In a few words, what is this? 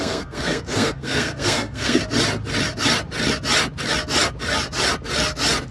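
hand saw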